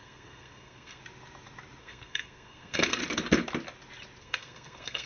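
Plastic and diecast toy trams and vehicles clattering against each other in a plastic storage box as they are handled: scattered clicks, with a dense burst of clatter about three seconds in.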